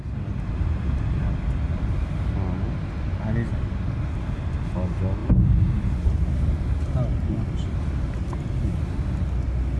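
Low, steady rumble of a vehicle driving over a rough road, heard from inside the vehicle, with one sudden loud knock a little past halfway.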